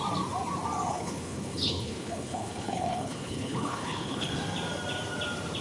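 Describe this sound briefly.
Birds calling.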